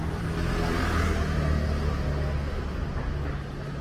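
A motor scooter riding past. Its small engine hums steadily, swelling to its loudest about one and a half seconds in, then fading.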